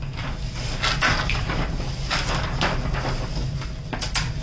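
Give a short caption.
Release paper over a diamond painting canvas's adhesive rustling and crinkling in short, irregular bursts as it is peeled back and handled.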